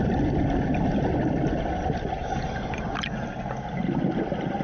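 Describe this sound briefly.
Splashing and knocks as a scuba diver goes from the boat into the sea.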